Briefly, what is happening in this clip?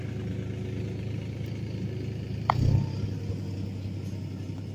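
A steady low rumble with a hum running through it.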